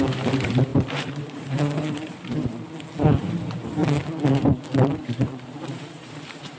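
A swarm of giant honeybees buzzing steadily around their open comb, disturbed as the comb is being taken. Several sudden louder bursts stand out, at about a half, three and four and a half seconds in.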